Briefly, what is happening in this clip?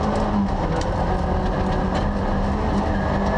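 Rally car's engine heard from inside the cabin, pulling hard on a gravel stage.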